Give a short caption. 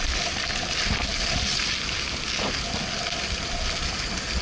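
Mountain-bike tyres hissing steadily on a wet paved path.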